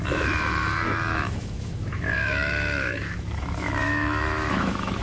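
African buffalo bull bellowing in distress as lions bring it down: three drawn-out cries of about a second each, a fourth beginning near the end, over a steady low rumble.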